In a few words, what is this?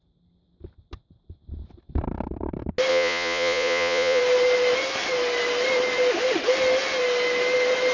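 belt sander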